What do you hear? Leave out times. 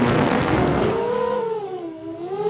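FPV quadcopter's electric motors and propellers whining, the pitch rising and falling again and again with the throttle, over wind hiss on the onboard microphone.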